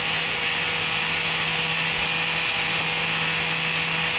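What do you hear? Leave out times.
Angle grinder grinding rust off the steel blade of an antique Bowie knife, heard faintly as a steady motor whine with a grinding hiss.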